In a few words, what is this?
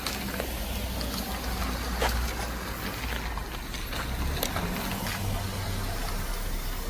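vehicle engine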